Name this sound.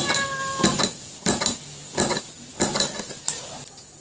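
scissors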